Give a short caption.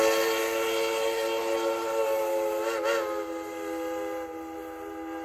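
Chime whistle of a geared steam locomotive sounding two long blasts, a chord of several steady pitches.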